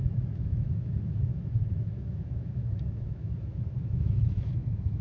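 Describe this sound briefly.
Steady low rumble of a car driving along a snow-covered road, heard from inside the cabin: engine and tyre noise with a few faint ticks.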